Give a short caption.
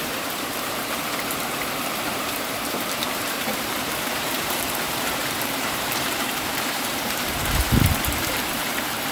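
Steady rain falling on garden leaves and patio, an even hiss throughout, with a few dull low thumps here and there.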